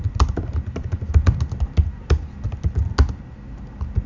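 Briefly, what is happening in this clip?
Typing on a computer keyboard.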